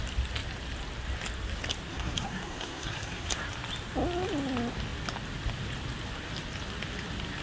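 Cats chewing raw fish: scattered wet crunching and clicking, with one short meow about halfway through.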